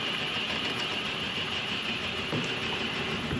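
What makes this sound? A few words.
drill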